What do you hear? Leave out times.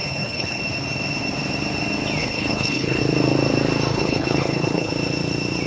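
Outdoor ambience.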